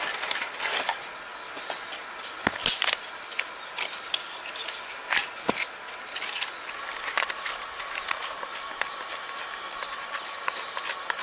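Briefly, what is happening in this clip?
Handling sounds of fire-making at a small steel camp stove: sharp knocks as split firewood is set into the stove, and scraping at birch bark with a knife and ferro rod.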